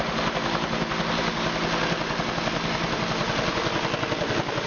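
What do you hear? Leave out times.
Bell UH-1 Huey-type helicopter running steadily in flight, its rotor beating rapidly over a constant turbine whine.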